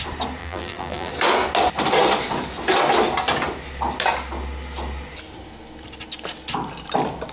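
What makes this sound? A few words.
dishes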